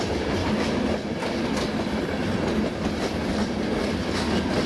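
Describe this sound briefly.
Passenger train coaches passing close at speed.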